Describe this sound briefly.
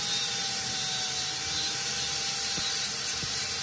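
Electric angle grinder with a thin cutting disc running at speed and grinding steel: a steady high motor whine that wavers slightly in pitch, under a harsh hissing scrape of the disc on the metal, with a few sharp clicks.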